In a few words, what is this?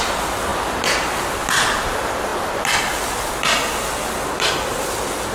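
roman candle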